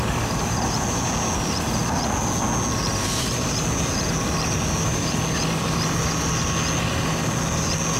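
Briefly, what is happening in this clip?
Outdoor background.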